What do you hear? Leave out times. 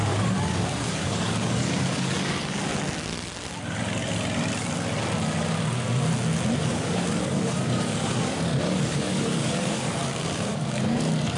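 Several full-size demolition derby cars running and revving hard at once, engines rising and falling in pitch as they push and ram each other, with occasional knocks of car bodies colliding.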